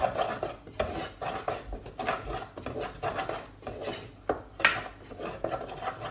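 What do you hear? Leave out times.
A spoon stirring and scraping risotto rice in a small pan, with irregular clicks and scrapes against the pan as the rice toasts with onions, garlic and butter.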